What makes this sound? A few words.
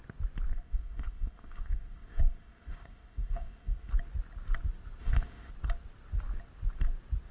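footsteps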